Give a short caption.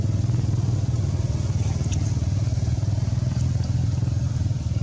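An engine idling steadily nearby, a low even rumble.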